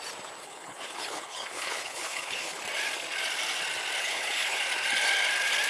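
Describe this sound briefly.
Radio-controlled crawler truck's small electric motor and gears whining as it drives over snow.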